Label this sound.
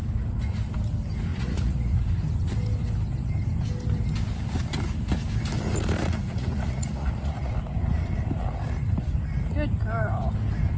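horse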